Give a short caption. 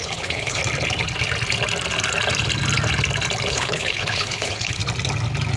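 Water from a garden hose pouring and splashing into a partly filled tank, a steady gushing fill.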